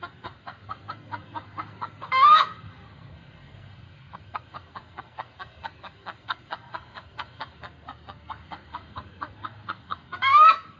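Domestic chickens clucking in a quick run of short calls, about four a second, broken by two loud, short squawks that rise in pitch: one about two and a half seconds in and one near the end.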